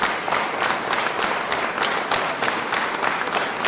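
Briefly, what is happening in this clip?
Large concert audience applauding steadily, a dense sustained clapping.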